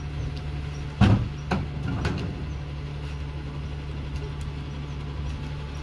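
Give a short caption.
Rear-loader garbage truck engine idling steadily, with scattered knocks and bangs as wheeled trash carts are tipped into the hopper and their lids clap.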